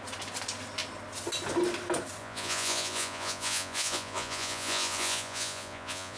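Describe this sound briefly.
Wooden chopsticks stirring and breaking up ground pork in a frying pan, clicking and scraping against the pan in irregular bursts, with a few sharper knocks on the pan. A steady low hum runs underneath.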